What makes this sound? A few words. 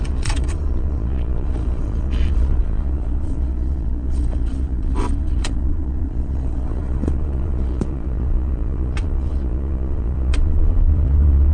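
car engine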